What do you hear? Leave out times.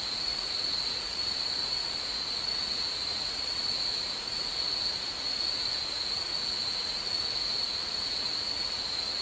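Field crickets and other grass insects trilling steadily in a continuous chorus over an even hiss.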